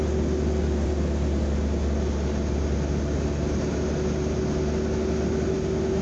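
A 3-ton pickup truck driving, its engine and road noise a steady low drone with a constant higher hum.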